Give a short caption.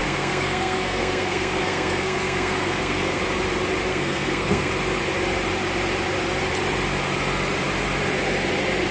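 Loud, steady drone of running machinery, with a few brief knocks as cardboard cartons are handled and stacked.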